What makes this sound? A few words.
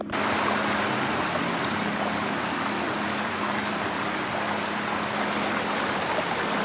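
stream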